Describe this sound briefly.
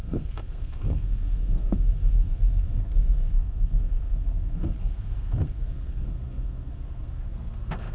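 Car driving, with a steady low engine and road rumble and scattered short knocks and clicks.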